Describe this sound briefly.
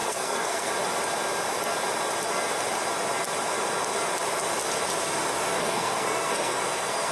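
Electric hot-air popcorn popper running, its fan blowing steadily.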